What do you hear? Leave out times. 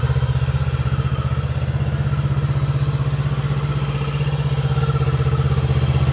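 Kawasaki Z650RS's 649 cc parallel-twin engine idling steadily.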